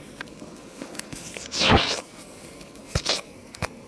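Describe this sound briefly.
Footsteps crunching in deep fresh snow: a few uneven steps.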